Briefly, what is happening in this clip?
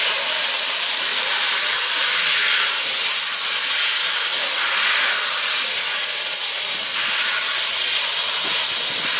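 MÁV Class 424 steam locomotive venting steam from its cylinder drain cocks as it moves off, a steady hiss.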